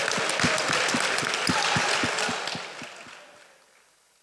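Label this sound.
applause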